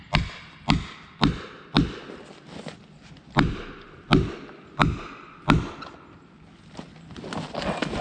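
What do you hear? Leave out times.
Chainsaw running.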